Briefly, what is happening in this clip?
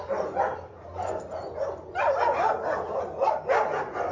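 A dog barking and yipping in quick runs of short calls.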